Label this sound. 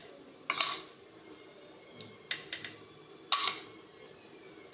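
spoon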